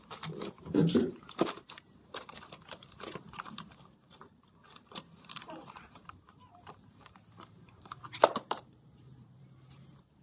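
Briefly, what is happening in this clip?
A German shepherd chewing and tearing an empty cardboard box: irregular crunching and crackling of cardboard.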